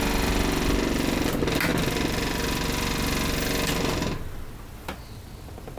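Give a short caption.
Crosley 9-inch two-speed desk fan, model 2154, with one blade broken, running with a steady motor hum and blade whoosh.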